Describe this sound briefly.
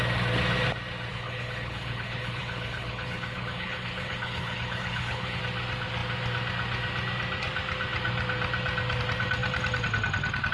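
Farm tractor diesel engine running steadily under load, pulling a disc plough.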